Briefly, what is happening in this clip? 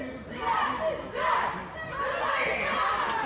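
A women's football team shouting together in a huddle.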